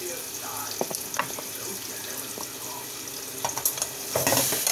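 Cheese melting in a pot on the stove, with a steady sizzling hiss, a few light clicks of a utensil, and a louder clatter near the end.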